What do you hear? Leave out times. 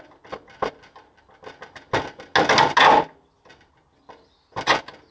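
Irregular knocks, clinks and scrapes of steel parts being handled: a threaded bar worked through a Land Rover Series 2 front spring-hanger bush, and the leaf spring's eye pushed up into the hanger.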